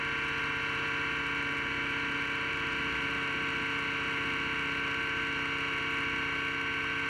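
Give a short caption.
Align T-Rex 600E electric RC helicopter in flight, heard from its own onboard camera: the motor, drive gears and rotor make a loud, steady whine of several pitches that holds level throughout.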